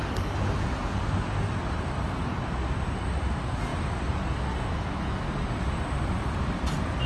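Steady low rumble of outdoor urban background noise, like road traffic, with a few faint clicks and a short high-pitched tone near the end.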